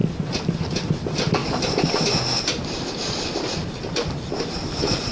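Locking pliers gripping a seized, broken bolt in a cast-iron Ford flathead V8 block, rocked back and forth to free it: a run of irregular small metal clicks with spells of scratchy rasping.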